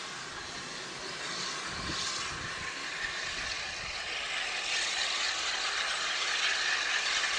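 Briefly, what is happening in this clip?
Steam train running: a steady rushing hiss and rumble with a few irregular low thumps.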